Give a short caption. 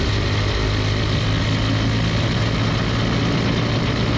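Briggs & Stratton Animal single-cylinder four-stroke kart engine running flat out, heard from the driver's seat. The engine note stays nearly constant in pitch and level throughout, with other karts' engines mixed in.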